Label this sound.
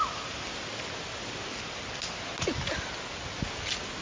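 bird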